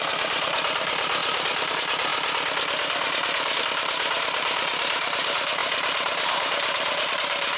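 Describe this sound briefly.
Walk-behind two-wheel tractor's single-cylinder diesel engine running steadily, with rapid even firing pulses, as it pulls a potato digger through the soil.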